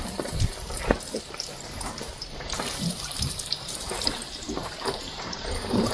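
Battered mangrove snapper fillets frying in hot oil in a pan, with a steady sizzle. Metal tongs click against the pan a few times as the fillets go in.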